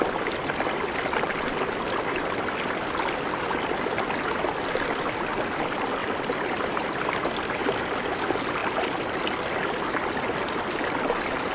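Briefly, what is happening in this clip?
River water flowing, a steady even rush that does not change.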